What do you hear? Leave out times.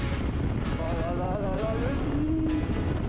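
Yamaha Ténéré 700 World Raid's parallel-twin engine running steadily under way on a dirt track, mixed with wind rush on the microphone.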